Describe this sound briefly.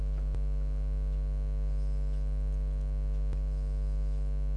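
Steady low electrical mains hum with a stack of even overtones, unchanging throughout, with a few faint ticks.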